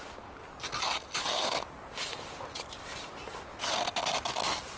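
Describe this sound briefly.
A small metal cup scooping and scraping into crusty old snow, crunching in short bursts, about four scoops with pauses between.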